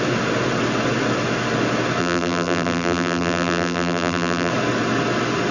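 Comfort Zone compact ceramic space heater running, its fan blowing a steady whoosh of air with a low hum underneath.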